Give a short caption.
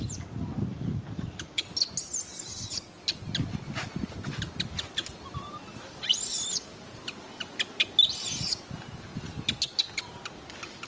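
Infant long-tailed macaque crying.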